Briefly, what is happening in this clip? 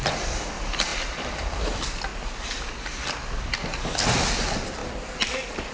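Hockey skates gliding and scraping, with sharp clicks and knocks at irregular moments from sticks and puck, over a steady low rumble.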